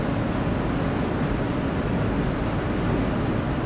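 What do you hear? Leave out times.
Steady hiss of room tone with no distinct events.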